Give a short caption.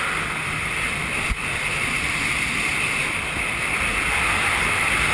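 Jet ski running at speed across choppy lake water: a steady engine drone under the hiss of spray and rushing wind, the level easing off briefly a few times.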